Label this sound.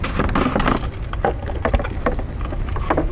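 water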